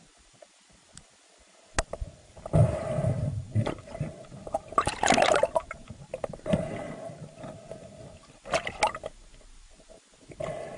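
Underwater water noise on a diver's camera: gurgling and bubbling, with scattered sharp clicks and a louder bubbling burst about five seconds in.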